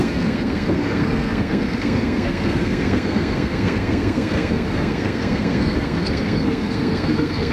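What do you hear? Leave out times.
A consist of three Alco RS-11 diesel locomotives moving light, their turbocharged V12 diesels running with a steady low rumble.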